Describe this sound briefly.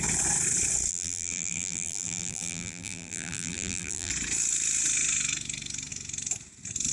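Small gasoline engines of a go-kart, a four-wheeler and a mini bike running on a lawn, the noise swelling and fading several times as they move about.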